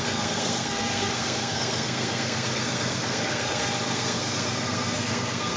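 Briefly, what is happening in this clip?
Diesel locomotives at the head of a freight train approach and pass close below, their engines running with a steady low drone.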